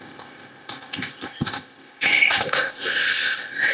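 Typing on a computer keyboard: a run of irregular keystroke clicks as a short comment is typed.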